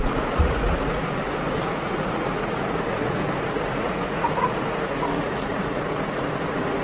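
A steady, even hiss of background noise, with a brief low thump just after the start.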